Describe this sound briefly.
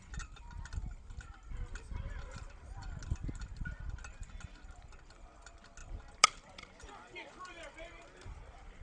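Spectators' voices at a youth baseball game.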